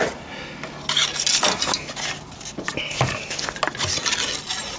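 Plastic oil dipstick being handled in a small engine's oil fill tube while the oil is checked: irregular clicks, scrapes and rubbing, with a cluster of clicks about a second in and a sharper click about three seconds in.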